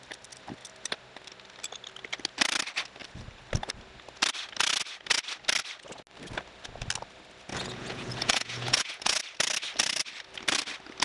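Metal tools clicking and rattling in irregular bursts as bolts are worked out of an E153 transaxle's aluminium case.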